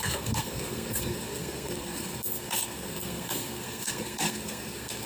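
Spoons and forks clinking and scraping against plates as two people eat, a string of scattered sharp clinks a half second to a second apart.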